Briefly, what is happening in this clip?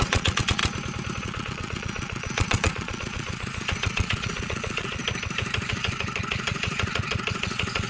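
Yanmar S65 single-cylinder diesel engine catching as it is started.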